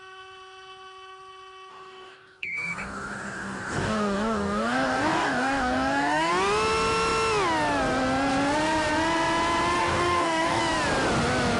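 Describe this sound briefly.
FPV quadcopter's electric motors.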